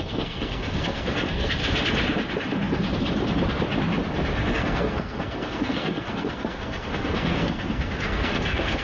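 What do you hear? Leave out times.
Narrow-gauge steam train running, heard from aboard a passenger coach: a steady rumble with wheels clattering over the rail joints.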